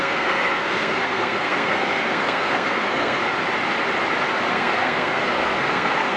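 Steady, even din of coal-fired power-station machinery in the boiler house by the coal feeders, the plant still running down with the last coal being fed. A faint high tone runs through the noise.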